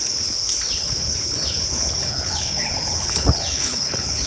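Steady high-pitched insect drone from the trees, with a short falling chirp repeated about once a second. A single thump a little past halfway is the loudest sound.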